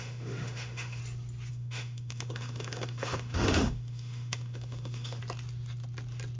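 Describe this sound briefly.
Gloved hands pressing and scooping potting soil into a plastic nursery pot: scattered rustling and scraping.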